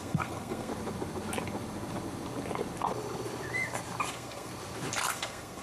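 Two-week-old Boxer puppies giving a few brief, high squeaks, with small clicks and scuffles between them and a short rustle about five seconds in.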